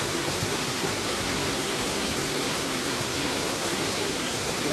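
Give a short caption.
Havasu Falls and the small travertine cascades below it, rushing water making a loud, steady roar.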